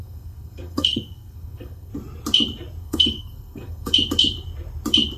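Keypad of an Advanced MxPro 5 fire alarm control panel being pressed: about seven key presses at irregular intervals, each a click followed by a short high beep from the panel's key sounder.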